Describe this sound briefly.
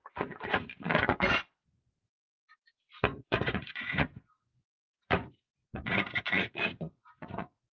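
Irregular knocking, clattering and scraping as the dismantled parts of a rusty vintage Tonka toy van are handled, shifted and set down on a wooden workbench. The parts are the plastic interior tub and rusty pressed-steel pieces.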